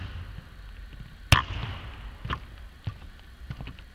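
Basketball bouncing on a hardwood court in a large empty arena: several separate bounces, each ringing on in the hall's echo. The loudest comes about one and a half seconds in, with softer ones after.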